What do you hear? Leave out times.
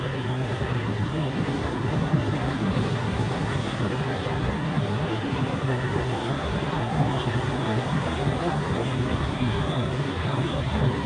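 Electric hair clippers running with a steady buzz as they cut a boy's short hair.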